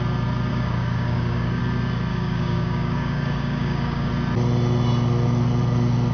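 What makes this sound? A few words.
lawn mower engine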